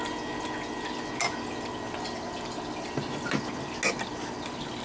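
Howard Miller mantel clock's minute hand being turned by hand: a few sharp, irregular clicks from the hand and movement. The faint ringing of the chime rods dies away in the first second.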